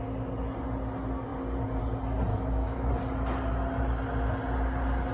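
Electric train rolling out of a station, heard from inside the carriage: a steady low rumble and hum, with a click at the start and a short hiss about three seconds in.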